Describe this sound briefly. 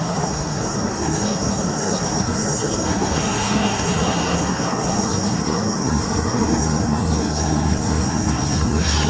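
Insects chirring steadily in one high, continuous tone over a low outdoor rumble.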